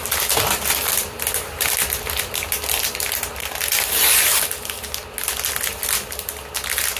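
Thin plastic film wrapper of a packaged sandwich crinkling and tearing as it is peeled open by hand: a run of irregular crackles, with a longer tear about halfway through.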